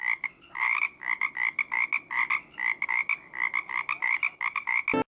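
Frogs croaking in a quick run of short pulses, about five a second, cutting off abruptly near the end.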